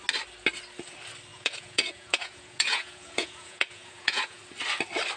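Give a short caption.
Metal spatula scraping and clanking against a wok while stir-frying, with food sizzling in the oil.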